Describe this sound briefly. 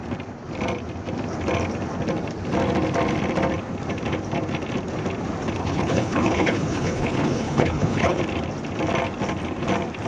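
Steady running noise inside a moving vehicle, with the engine, road noise and rattling of the body and fittings.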